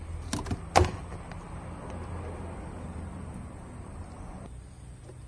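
A steady low mechanical hum, with two or three sharp knocks about a second to a second in, the last the loudest.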